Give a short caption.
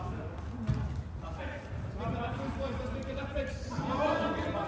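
Players' voices calling out across a large, echoing indoor hall during a five-a-side football game.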